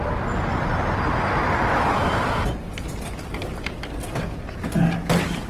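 Traffic on a city street, a passing vehicle swelling louder for about three seconds, then cut off abruptly. After that come scattered sharp clicks and rattles of keys working a door lock.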